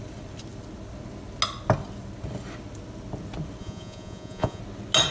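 Metal tongs clicking against a glass baking dish a few times while a cube steak is turned in flour, with the sharpest, loudest click near the end.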